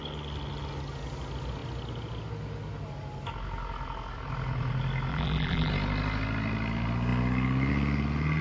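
Engine of a small flatbed carrier truck running steadily, then revving up as the truck pulls away, its pitch rising and the sound growing louder about halfway through before fading near the end.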